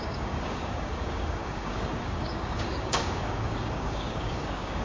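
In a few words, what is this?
bell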